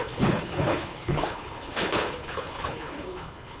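A few soft, irregular knocks and rustles of handling noise as the camera is moved. No motor is running, because the auger motor is not yet wired.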